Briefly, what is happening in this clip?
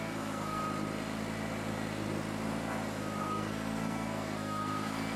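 John Deere 318 garden tractor's engine running steadily while its hydraulics swing the front 54 blade across and back, with a faint whine coming and going several times. With the rear-cylinder lock-out valve open, the blade turns slowly and not smoothly.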